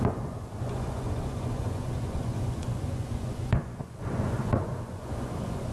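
Aerial fireworks bursting: three sharp bangs, one about half a second in and two more about three and a half and four and a half seconds in, over a low steady background rumble.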